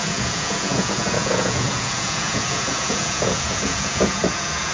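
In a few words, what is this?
steam locomotive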